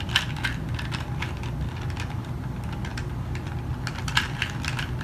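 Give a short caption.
A plastic 2x2 Rubik's cube being turned by hand, its layers clicking in quick, irregular runs. A steady low hum runs underneath.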